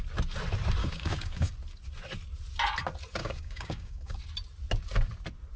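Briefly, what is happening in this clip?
Bricks and dried clay from a brick stove being pulled loose and handled: irregular thunks, scrapes and crumbling.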